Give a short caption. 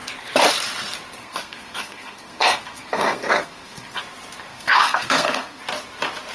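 French bulldog puppy barking in short yaps, about a dozen in irregular bunches, as it plays at a plastic water bottle.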